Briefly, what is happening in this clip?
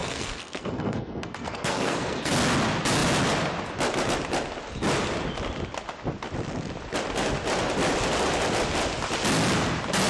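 A homemade firework mat of chained firecrackers and salutes going off: loud, near-continuous overlapping bangs and cracks, with hardly a gap between them.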